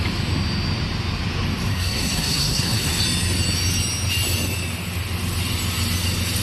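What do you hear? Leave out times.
Amtrak single-level passenger coaches rolling past as the train departs, a steady rumble of wheels on rail.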